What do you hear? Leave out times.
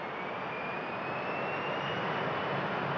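Embraer E175 regional jet's twin turbofan engines spooling up to takeoff power.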